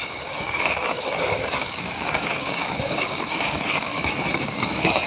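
Red plastic toy fire truck rolling over dirt and small pebbles, its wheels and body rattling, over a steady high hiss.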